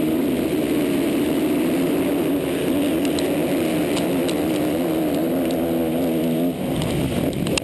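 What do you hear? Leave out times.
Onboard sound of a motocross bike's four-stroke engine.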